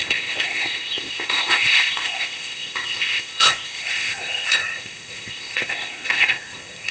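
A flat spatula pressing and scraping a crumbly biscuit mixture into a plastic box, with several sharp taps, the loudest about halfway through.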